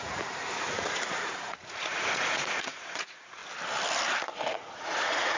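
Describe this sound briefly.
Skateboard wheels rolling on concrete, a noisy rumble that swells and fades, broken by scattered sharp clacks of the board popping, landing and hitting ledges.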